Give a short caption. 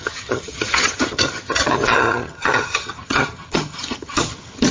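Hands pressing a thin clear plastic sheet over puffed-up slime, which crinkles and crackles.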